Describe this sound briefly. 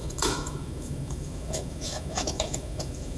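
Handling noise from tools on a workbench: scattered light clicks and knocks, some in quick pairs, as air-hammer chisels and the tool are picked up and set down.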